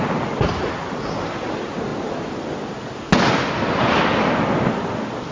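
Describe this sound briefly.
Aerial firework shells bursting.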